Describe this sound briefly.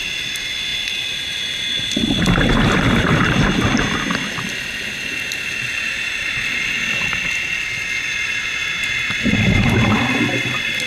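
Scuba regulator exhaust heard underwater.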